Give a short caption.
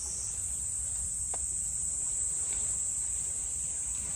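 Wind buffeting the microphone in a steady low rumble, over a constant high-pitched chorus of insects.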